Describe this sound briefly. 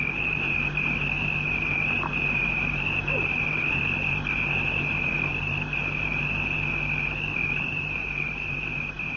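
Continuous high-pitched trilling of a nightime animal chorus, held at one steady pitch and wavering slightly, over a low steady hum.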